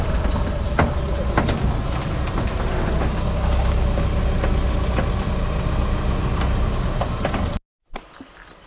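Vehicle on the move: a steady low rumble of engine and road noise with scattered knocks and rattles. After a cut near the end there is a louder low rumble.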